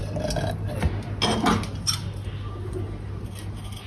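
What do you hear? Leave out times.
Light handling noise of small objects: faint rustling.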